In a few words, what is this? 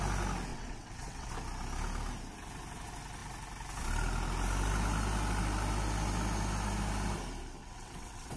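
backhoe loader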